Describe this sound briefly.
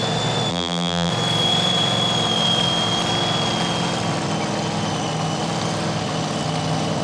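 Top alcohol dragster's engine idling.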